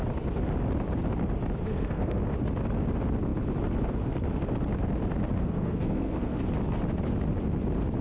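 Wind buffeting a microphone held out of a moving passenger train, over the steady running noise of the train on the rails.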